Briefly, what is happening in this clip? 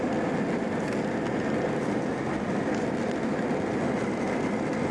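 Airbus A320-family airliner's jet engines at takeoff thrust, heard inside the cabin during the takeoff roll and climb-out.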